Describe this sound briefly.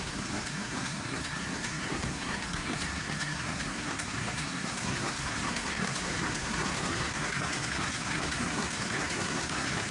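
Web printing press with folder running.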